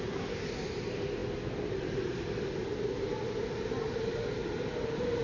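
Electric go-karts running on the track, a steady whine from their motors that climbs slightly in pitch toward the end.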